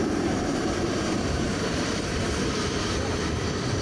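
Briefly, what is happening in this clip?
Small jet turbine of an RC F-16 model running at low power while it taxis: a steady rushing noise with a thin high whine that slowly drifts in pitch.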